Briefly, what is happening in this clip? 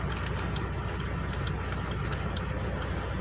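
Vehicle engine idling steadily while parked, heard from inside the cab: an even low rumble with faint scattered ticks.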